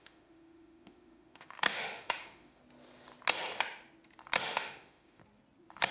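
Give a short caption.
Hand-squeezed staple gun firing staples through polyester wadding into softboard.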